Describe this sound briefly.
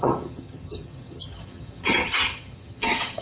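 Small metal parts of a Ronson gas lighter clicking and clinking as they are handled and set down on a wooden tabletop: about a dozen irregular sharp clicks and taps.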